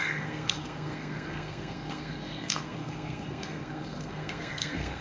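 Fingers mixing rice and curry on a steel plate: faint wet squishing with a few light clicks.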